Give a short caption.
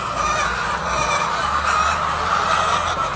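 A large flock of chickens in a shed, many clucking and calling at once in a continuous overlapping chatter.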